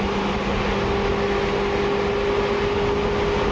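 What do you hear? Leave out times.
Seibu 2000-series electric train running on the line, with a steady rumble of wheels on rail under a motor and gear whine that rises slowly in pitch as the train gathers speed.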